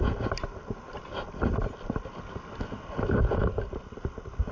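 Wind buffeting the microphone in uneven gusts, strongest about a second and a half and again about three and a half seconds in.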